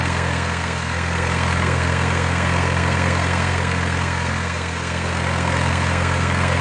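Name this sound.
truck engine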